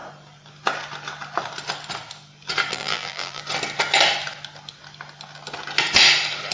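A metal pizza wheel cutter rolling and pressing through a crisp-bottomed pizza crust in several strokes, crunching and scraping, with a sharp loud click from the blade a little after five and a half seconds in.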